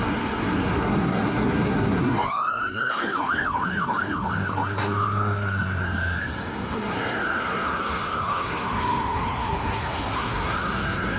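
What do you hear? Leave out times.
Heavy rain hissing on wet ground with traffic, and the diesel engine of a Dennis Sabre fire engine as it pulls out.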